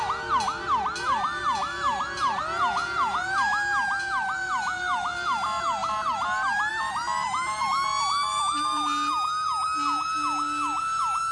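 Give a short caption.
Several fire engine sirens sounding together, some in a fast yelp and others in a slow wail that rises and falls.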